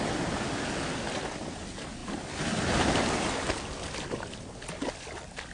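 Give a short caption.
Small surf breaking and washing up a sandy shore, the rush swelling and ebbing in slow waves, with wind buffeting the microphone.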